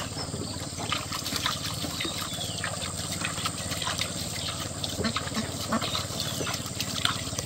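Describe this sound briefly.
Hand scooping and flicking liquid from a plastic basin onto cucumber vines: sloshing in the basin and a dense run of small splashes and drips on the leaves.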